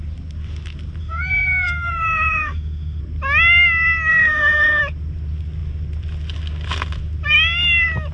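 Tabby cat meowing three times, long drawn-out meows that dip slightly in pitch, the middle one the longest and loudest, over a steady low rumble.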